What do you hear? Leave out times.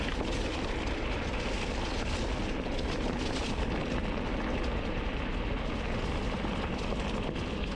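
Mountain bike rolling fast over a rough trail: a steady rumble of tyres and wind, broken by frequent small rattles and knocks from the bike.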